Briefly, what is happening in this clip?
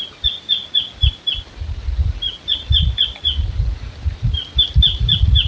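A bird calling faintly in five short, repeated phrases, each a quick run of four to six high notes that each fall in pitch.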